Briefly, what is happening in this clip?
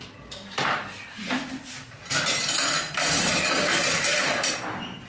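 A kitchen wall cabinet door being opened and items on its shelves being handled and shifted.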